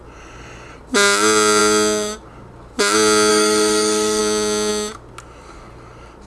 Sound effects > Objects / House appliances
A fart whistle or a low pitched party horn.